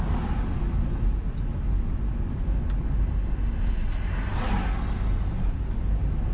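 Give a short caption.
Car driving on a road: a steady low rumble of engine and tyres.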